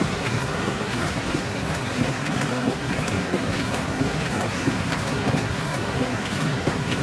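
Ladder-Flex wire-belt spreader conveyor running in a food-processing plant: a steady mechanical hum with several held tones and light clicks about twice a second.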